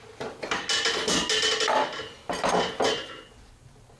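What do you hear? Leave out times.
Router base plate, with the router hanging beneath it, clattering and scraping against the router table's opening in several bouts as it is worked in.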